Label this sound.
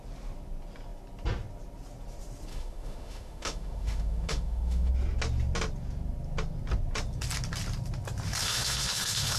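card pack wrapper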